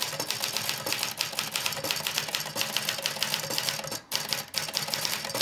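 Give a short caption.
Everest K2 manual portable typewriter (Jolson-branded) being typed on fast: a rapid, continuous stream of key and typebar clacks, broken by a few short pauses.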